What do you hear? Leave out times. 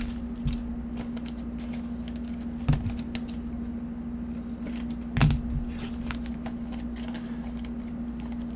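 Plastic shrink-wrap being torn and crinkled off a hobby box of 2019 Limited football cards, with a few sharp clicks and knocks of the box being handled. A faint steady hum runs underneath.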